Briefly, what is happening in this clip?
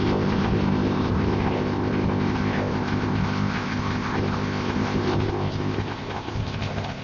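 A dump truck's diesel engine idling steadily, heard from inside the cab.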